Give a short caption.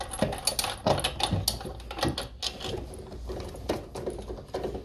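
Socket ratchet wrench clicking rapidly in quick runs as it undoes the bolts holding a washing machine's direct-drive motor stator.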